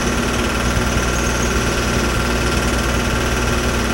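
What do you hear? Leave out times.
Home-movie film projector running steadily, a constant mechanical whirr.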